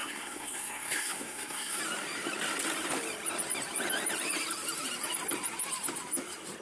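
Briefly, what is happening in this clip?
Electric drivetrain of an RC rock crawler truck running as it crawls over dirt and rock, with many small clicks and crackles of tyres and loose stones.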